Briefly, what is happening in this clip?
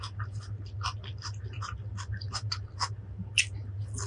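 Close-miked chewing of crisp fresh fruit: a rapid run of small wet mouth clicks and crunches.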